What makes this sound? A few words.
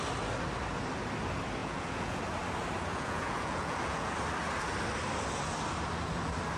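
traffic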